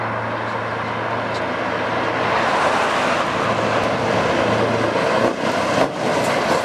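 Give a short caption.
Scania R500's V8 diesel engine running loud as the truck drives past.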